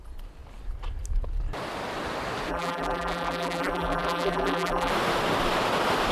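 Steady rush of flowing creek water, starting suddenly about a second in and growing slightly louder. Before it, only a few faint clicks and a low rumble.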